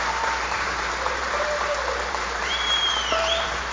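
Audience applauding after the band's performance, with a short high whistle-like tone about three seconds in.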